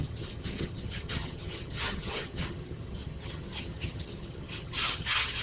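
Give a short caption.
A paintbrush scrubbing paint across canvas.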